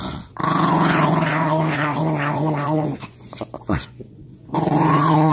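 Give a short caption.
A small white Chihuahua-type dog growling and grumbling in three long, drawn-out vocal runs that waver in pitch, with short pauses between them.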